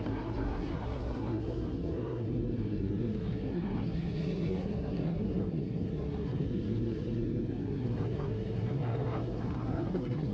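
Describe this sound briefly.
KTM 1290 Super Duke's V-twin engine, on a titanium Akrapovič full exhaust, revving up and down as the bike accelerates and backs off through a run of bends. Wind rushes over the microphone.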